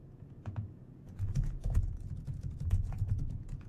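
Typing on a computer keyboard: quick, irregular keystroke clicks, sparse at first and coming thick and fast from about one and a half seconds in.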